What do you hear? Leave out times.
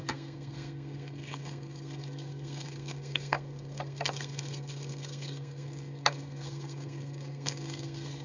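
Plastic bags rustling, and plastic charger plug adapters clicking as they are set down on a table and fitted onto the power adapter, over a steady low hum.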